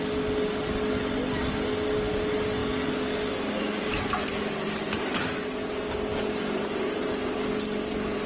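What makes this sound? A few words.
ski lift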